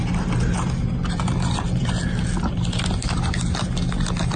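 Black foil blind-bag pouches crinkling and rustling in the hands as Vinylmation blind boxes are unpacked, with scattered small clicks and crackles.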